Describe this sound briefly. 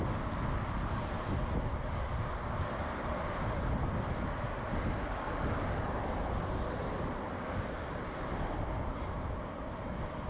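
Steady wind and road noise on a handlebar-mounted camera's microphone as a bicycle rides along a road, with passing motor traffic.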